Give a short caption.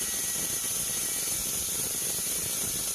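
Horizontal bandsaw mill running and cutting through a teak beam: a loud, steady machine sound with a high whine over the motor.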